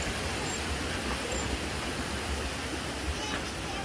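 Steady rushing of a creek's water, with a couple of faint knocks about three and a half seconds in.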